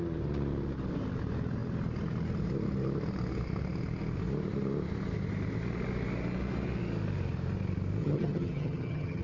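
A vehicle engine running steadily, its revs rising and falling repeatedly.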